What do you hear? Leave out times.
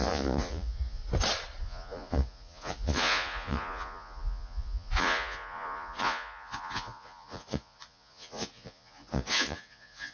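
Firewood being chopped and split: a series of sharp, irregular wooden cracks and strikes, about a dozen, some with a brief ringing crackle after them.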